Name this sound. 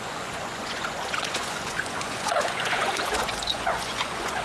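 bird footsteps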